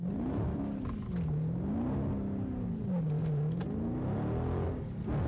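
Dodge Charger SRT's V8 engine at hard throttle, loud, its revs climbing and falling back several times as the tyres spin and lose traction on the wet road and the car slides.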